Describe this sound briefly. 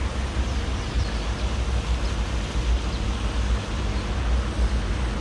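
Steady outdoor wind noise with a low rumble from wind on the microphone, and a few faint, short, high bird chirps scattered through it.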